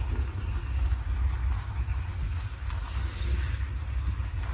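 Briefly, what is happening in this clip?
A steady low rumble under a faint sizzling hiss as spaghetti is tossed with silicone tongs in a frying pan on the heat.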